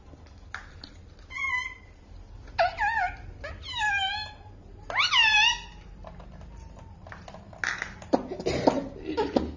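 Rose-ringed parakeets calling: a string of short, arched squawks that rise and drop in pitch, then a rougher, noisier run of calls near the end.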